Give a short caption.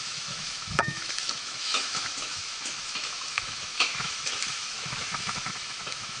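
Irregular scrapes, knocks and clicks of a tree climber's hands, boots and climbing gear against the bark of a dead oak trunk, over a steady hiss; the chainsaw is not running.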